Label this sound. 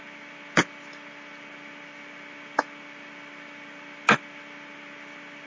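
taps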